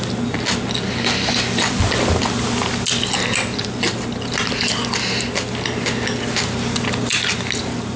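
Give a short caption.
Close-miked chewing and crunching of potato chips, with many sharp crunches.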